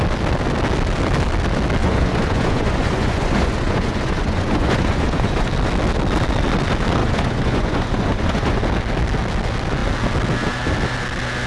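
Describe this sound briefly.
Heavy wind rush on the microphone over the running inline-four engine of a BMW K1200R Sport at cruising speed.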